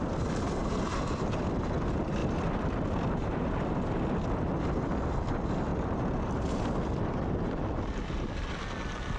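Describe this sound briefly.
Wind rushing over the microphone while riding a Talaria Sting electric dirt bike.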